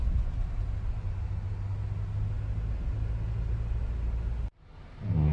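A 4x4 vehicle's engine and road noise heard from inside the cabin, a steady low drone while driving on a snowy road. It cuts off abruptly near the end, and a short, louder pitched sound follows.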